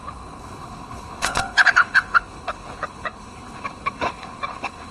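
Two sharp knocks, the loudest thing here, then a Polish chicken squawking in a quick run of short calls as it is caught by hand, followed by a few scattered clucks.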